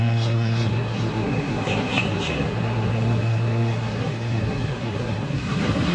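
A steady low engine hum that fades out about four seconds in. Over it, a bird gives short high chirps in two quick sets of about three notes, at the start and about one and a half seconds in.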